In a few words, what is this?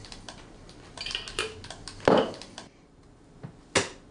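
burp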